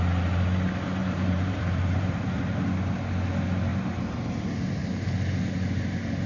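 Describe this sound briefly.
Rice combine harvester engine running steadily under load, a continuous low hum.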